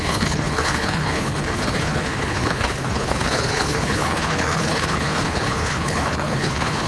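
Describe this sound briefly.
Multirotor drone's electric motors and propellers whining steadily, heard close up from the drone itself, several tones shifting up and down in pitch together as it climbs.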